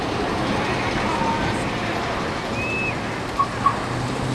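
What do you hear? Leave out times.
Steady outdoor rumble of distant engines.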